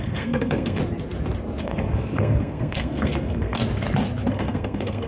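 Footsteps on a hard tiled floor: irregular sharp taps and clicks over a low steady background hum.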